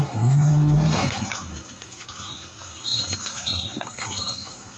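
A cow lowing: a low, drawn-out moo in two parts in the first second or so. It is followed by a few short high chirps and light knocks.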